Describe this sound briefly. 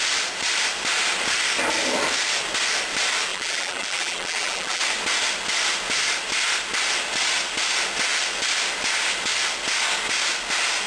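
Geared Shay steam locomotive working slowly.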